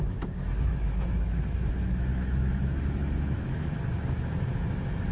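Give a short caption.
Steady low rumble of a vehicle's engine and tyres, heard from inside the moving vehicle as it drives slowly along.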